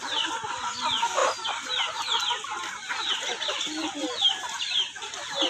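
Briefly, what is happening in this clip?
A flock of free-range chickens, hens and roosters, clucking and calling together, with a constant stream of short, high, downward chirps and a steady high hiss behind them.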